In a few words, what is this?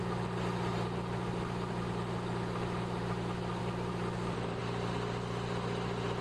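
mechanical hum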